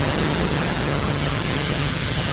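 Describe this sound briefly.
Surf breaking and washing onto a sandy beach in a steady rush, with wind buffeting the microphone and adding a low rumble.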